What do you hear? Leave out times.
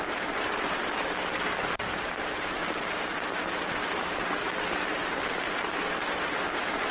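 Steady hiss of light rain, with a few faint drip-like ticks scattered through it.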